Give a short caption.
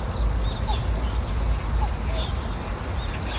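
Cuckoo calling among many small birds chirping.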